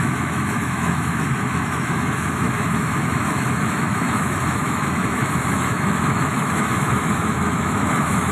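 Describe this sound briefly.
John Deere 5310 tractor-mounted maize harvester working through dry maize: the tractor's diesel engine and the harvester's machinery run steadily and loudly.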